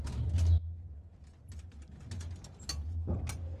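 Light metallic clicks and scrapes of steel tie wire being wrapped and twisted around rebar to make a cross tie, over a low steady hum.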